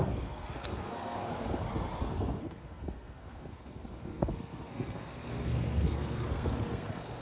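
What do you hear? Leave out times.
Footsteps and handling knocks over wind and outdoor noise.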